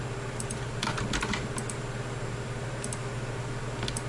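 Computer keyboard keys clicking in small, irregular clusters of taps, over a low steady hum.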